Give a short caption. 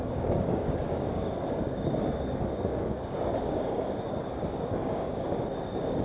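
Kawasaki Versys motorcycle riding at road speed in traffic: its engine running under heavy wind and road noise on the microphone.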